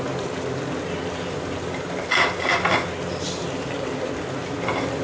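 Wooden spoon knocking against the side of an aluminium cooking pot while stirring fenugreek leaves into a thick curry. A quick cluster of three or four knocks comes about two seconds in and one lighter knock near the end, over a faint steady hiss.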